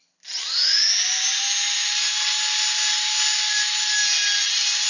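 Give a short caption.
A small handheld rotary tool spins up and carves a groove into a wooden handle slab along a traced line, a steady high motor whine over a rough cutting noise.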